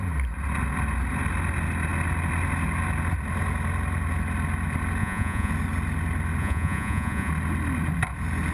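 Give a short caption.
Sport motorcycle engines riding along a road with heavy wind rush.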